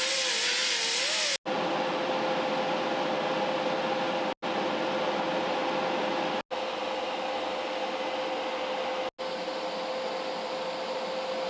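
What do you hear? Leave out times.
TIG welding.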